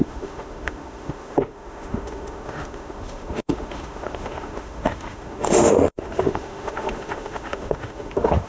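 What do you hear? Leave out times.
A person slurping wheat noodles from a bowl of spicy chili-oil noodle soup and chewing them, heard close up: irregular slurps.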